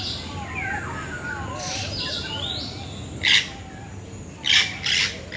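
Several birds calling: thin whistled notes sliding up and down throughout, then a handful of short, harsh, hissy squawks, the loudest about three and four and a half seconds in.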